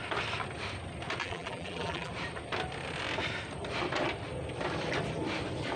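Footsteps on a slatted bamboo platform: scattered light knocks and creaks over a steady low rumble, with one sharper knock about three and a half seconds in.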